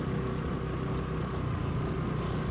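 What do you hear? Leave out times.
A motor vehicle's engine running loudly and close, its pitch wavering and rising a little in the later part.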